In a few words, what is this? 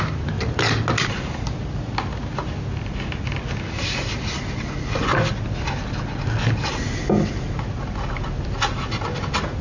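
hand scraping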